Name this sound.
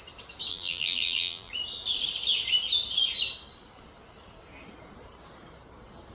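animal calls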